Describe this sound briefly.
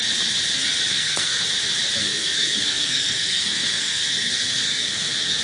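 Steady high-pitched drone of an insect chorus.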